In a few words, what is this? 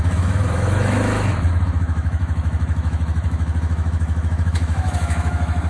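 ATV engine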